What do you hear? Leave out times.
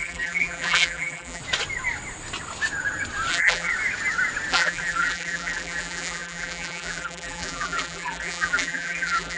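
Dense, continuous chirping of many small birds.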